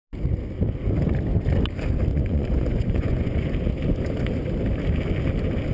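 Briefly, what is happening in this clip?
Wind buffeting a bike-mounted camera's microphone over the rumble of mountain-bike tyres on a dirt trail during a fast descent.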